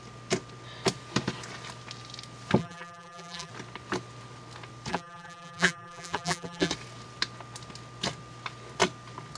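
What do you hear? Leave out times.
Pink slime with lotion worked in, being stretched, folded and squeezed by hand: irregular sharp clicks and pops of trapped air.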